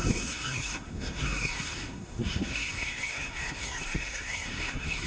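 Spinning fishing reel being cranked on a retrieve: a high gear whine that wavers up and down a few times a second with each turn of the handle, over wind noise on the microphone.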